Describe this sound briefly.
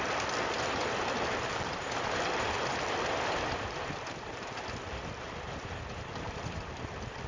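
Wind rushing over the microphone and tyre noise from a recumbent bike and its trailer rolling fast on asphalt.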